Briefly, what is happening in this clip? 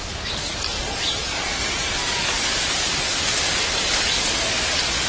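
Outdoor nature ambience: a steady hiss, like rain or rushing water, with a few short high chirps now and then.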